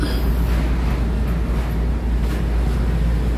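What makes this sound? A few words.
vehicle engine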